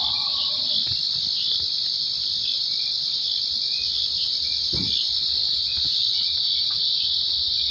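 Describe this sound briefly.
Crickets singing in a steady, high-pitched night chorus.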